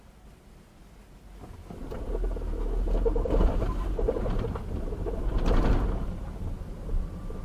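A car pulling away from a standstill, heard from inside the cabin: engine and road noise swell about two seconds in, peak twice, then ease off a little.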